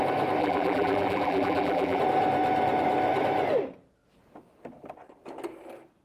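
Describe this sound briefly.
Bernette 05 Academy sewing machine stitching a wide zigzag.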